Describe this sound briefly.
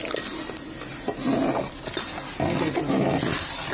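A long steel ladle stirs freshly added tempering into thick fenugreek-leaf dal in a large metal pot.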